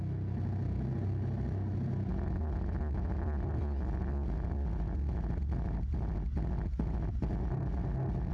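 Two Alpine Type-E 10-inch subwoofers playing deep bass loudly inside the car, the low notes swamping the microphone, with a few short clicks in the second half.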